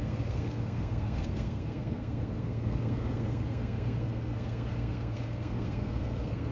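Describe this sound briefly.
Camper van driving along a road: steady engine drone and tyre rumble, an even low hum with no change in speed.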